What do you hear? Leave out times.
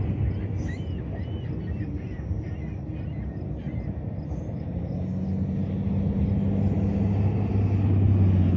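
Passing motor traffic.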